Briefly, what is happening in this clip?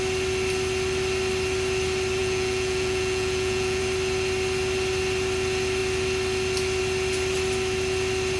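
Steady, unchanging electrical hum at one constant pitch with overtones, the drone of shop machinery such as industrial battery chargers.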